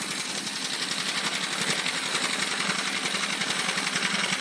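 Small fishing boat's inboard engine running at a steady speed, its exhaust beating in a rapid, even pulse.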